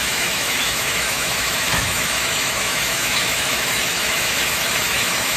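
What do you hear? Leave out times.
Beef slices frying in a stainless steel pan on a gas burner.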